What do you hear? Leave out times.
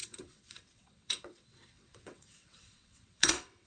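Scattered small metallic clicks and clinks of a screwdriver and small engine parts being handled, a few of them sharp and loud.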